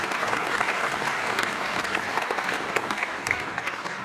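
Auditorium audience applauding, many hands clapping at once, dying away near the end.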